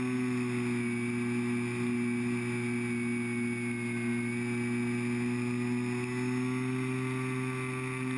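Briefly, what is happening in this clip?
Electric motor and propeller of a ParkZone Extra 300 RC plane, muffled by a GoPro's waterproof housing.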